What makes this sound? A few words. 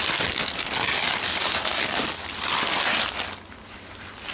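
plastic bag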